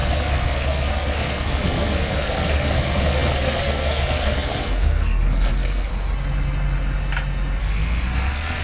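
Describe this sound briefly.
A heavy vehicle's engine running steadily under a constant hiss.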